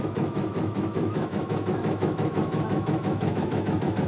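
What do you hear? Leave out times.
CNY E900 computerized embroidery machine stitching a design: a fast, steady rattle of needle strokes.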